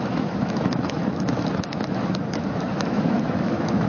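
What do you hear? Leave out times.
Strong wind buffeting the microphone in gusts, crackling, over a steady rush of storm-driven water.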